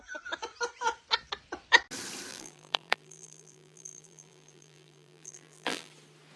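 A person laughing in quick short bursts for about two seconds. Then a quiet room with a steady low hum and a few faint taps.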